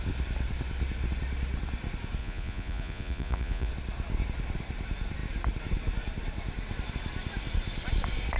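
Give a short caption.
Busy city street ambience: a steady rumble of traffic under the chatter of a passing crowd.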